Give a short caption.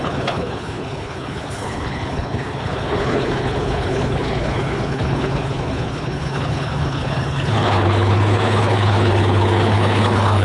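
Heavy off-road truck's diesel engine revving hard under load, its note rising and falling.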